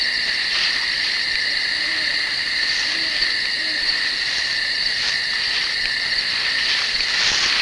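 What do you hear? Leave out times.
Steady high-pitched chorus of night insects such as crickets.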